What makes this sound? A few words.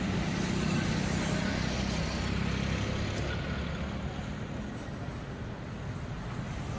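road traffic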